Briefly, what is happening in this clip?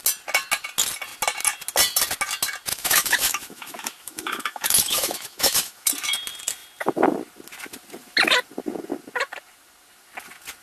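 Small brass air fittings and a pressure gauge being handled and fitted by hand: irregular clinks and light metal rattles, scattered through with short bursts of rustling and handling noise.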